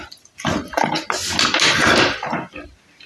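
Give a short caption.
Wet eating sounds from hand-eating rice with buffalo curry: chewing and squelching, with fingers mixing the food on the plate. The sounds come in irregular bursts with sharp clicks.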